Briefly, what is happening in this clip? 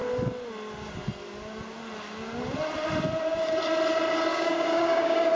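Twin brushless electric motors of a large RC speedboat whining at speed.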